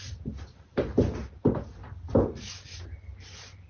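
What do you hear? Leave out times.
Stick charcoal scratching and rubbing on paper on an easel in irregular strokes.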